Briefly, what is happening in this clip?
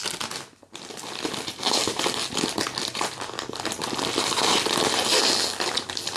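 Bubble gum chewing.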